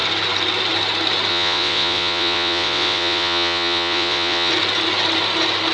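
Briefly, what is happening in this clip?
Homemade metal lathe running while a large twist drill, fed from the tailstock, bores into a spinning metal disc in the chuck. A steady machine noise with a steady high whine over a lower hum.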